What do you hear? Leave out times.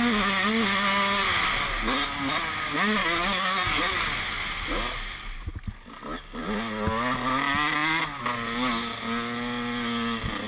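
Honda CR 125 two-stroke motocross engine with a Mugen cylinder and FMF Fatty exhaust, heard from the rider's helmet camera, revving up and falling off again and again through the gears.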